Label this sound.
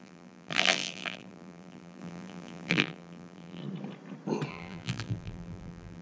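spring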